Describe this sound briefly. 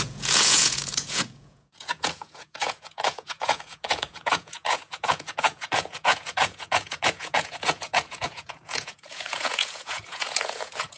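Hands squeezing, pulling and pressing slime, clip after clip: fast crackling and popping clicks.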